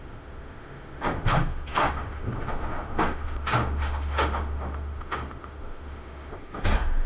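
Irregular knocks and clicks around a panelled wooden door, about eight of them spread over several seconds, with a louder thump near the end, over a low rumble.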